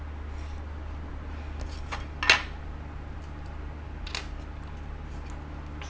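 Alligator-clip test leads and a small plastic wire connector being handled and clipped together: a few sharp clicks and clacks, the loudest about two and a half seconds in, over a steady low hum.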